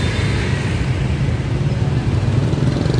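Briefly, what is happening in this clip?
Steady city street traffic heard from a moving pedal rickshaw: a continuous low rumble of passing motorbikes and cars.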